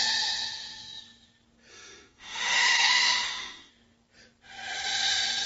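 Wooden transverse flute played with breathy, air-heavy tones, typical of contemporary extended technique: a note fading out, then two more quiet swelling notes, each mostly rushing air with a faint pitch, separated by short pauses.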